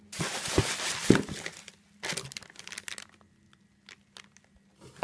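Plastic bags and bubble wrap crinkling and rustling as parts are unpacked from a cardboard box, in two stretches, with a few sharp clicks near the end.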